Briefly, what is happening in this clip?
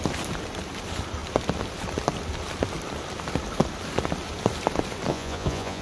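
Mountain stream cascading: a steady rush of water with many small, irregular splashes.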